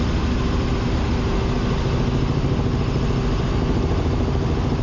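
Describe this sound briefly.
Helicopter in steady cruising flight, heard from inside the cabin: a loud, unchanging drone of engine and rotors with a constant hum.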